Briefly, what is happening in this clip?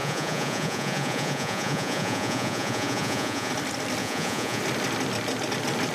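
Suzuki DT-25 two-stroke outboard running steadily on a test stand, with a fast, even rattle. The owner thinks it is not running as smoothly as it should.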